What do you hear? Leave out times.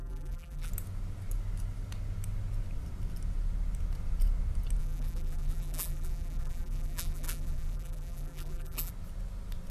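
Sharp, irregular metallic clicks of steel tweezers probing and scraping inside a lock cylinder's shell while a pin and spring are fished out.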